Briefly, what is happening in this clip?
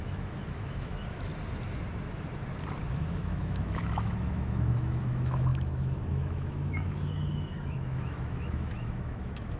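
A small sunfish splashing on the surface as it is reeled to a kayak and lifted out of the water, with a few sharp clicks, over a steady low rumble. A few short high chirps that drop in pitch, from small birds, come through now and then.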